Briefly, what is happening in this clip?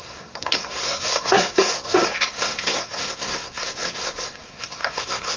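Small paint roller rolling yellow paint across a wooden board.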